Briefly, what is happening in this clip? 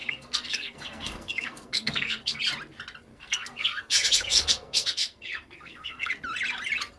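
A mixed flock of cockatiels and budgerigars chattering, chirping and squawking without pause, with short rising whistles among the calls.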